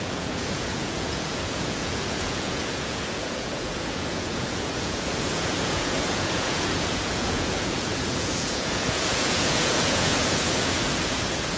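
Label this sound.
wind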